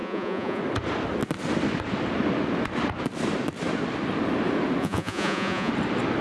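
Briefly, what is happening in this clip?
Fireworks going off in rapid succession.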